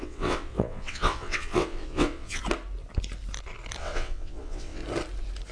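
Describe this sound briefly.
Hard frozen ice coated in matcha powder being bitten and chewed: a dense, continuous run of sharp cracks and crunches.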